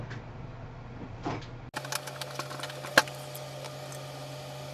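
Steady low hum, then from a little past one and a half seconds in, light irregular clicking and tapping over the hum, with one sharper click about a second later; the sound cuts off suddenly just before the end.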